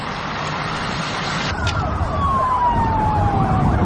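A steady noisy rush, then after a cut a siren winding down: one long falling whine over a low engine rumble.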